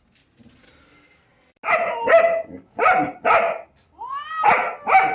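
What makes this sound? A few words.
dog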